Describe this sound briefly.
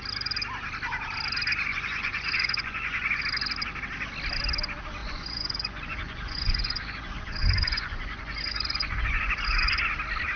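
Frogs calling at a waterhole.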